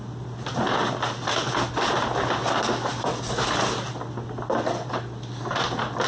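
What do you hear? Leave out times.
Paper takeout bag rustling and crinkling as cardboard food boxes are lifted out of it, with a few sharp knocks as the boxes are handled and set down.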